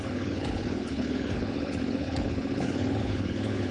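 KTM 1190 Adventure's V-twin engine running steadily as the motorcycle pulls through soft, powdery sand on a dirt track.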